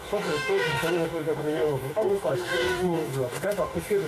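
Indistinct voices talking throughout, too unclear for the words to be made out.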